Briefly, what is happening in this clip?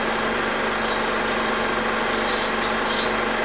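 Osprey calling.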